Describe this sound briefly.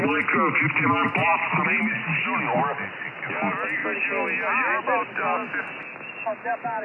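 Voices of amateur radio operators on the 40-metre band, received by two software-defined radio receivers playing at the same time. The speech overlaps and sounds thin and narrow.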